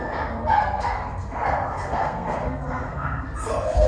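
A dog whining in several short, soft whimpers.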